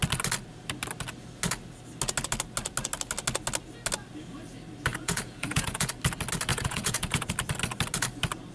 Saint-Nazaire, France - La Tribu par Céleste
Le son des claviers représente pour moi l'ambiance de la Tribu. Une ambiance studieuse ! Céleste, Radio La Tribu.